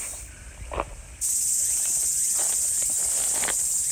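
Steady, high-pitched drone of insects in summer foliage. It cuts out for about a second near the start and then returns. A few soft knocks or rustles are heard, the clearest about a second in.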